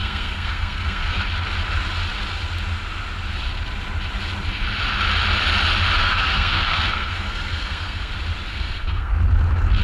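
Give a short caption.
Rushing airflow of a paraglider in flight buffeting a GoPro camera's microphone: a steady low rumble.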